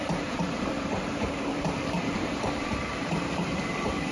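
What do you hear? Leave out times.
Train running along the track with a steady hum.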